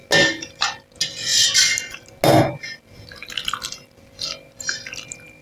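A metal spoon scraping and clinking against a pressure cooker as thick jackfruit curry is scooped out and slops into a steel bowl. There are a few sharp metal knocks, the loudest about two and a half seconds in, then lighter scrapes and taps.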